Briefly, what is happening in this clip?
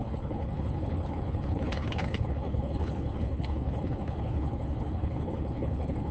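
Cabin of a Neoplan AN459 articulated diesel bus: its Caterpillar C9 ACERT engine runs with a steady low drone.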